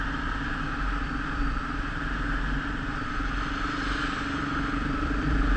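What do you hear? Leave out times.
KTM 690 Enduro R's single-cylinder engine running steadily while the bike is ridden along a road, with wind rushing over the on-board microphone.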